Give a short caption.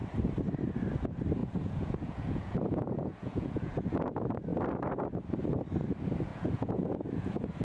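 Wind buffeting the microphone in uneven gusts.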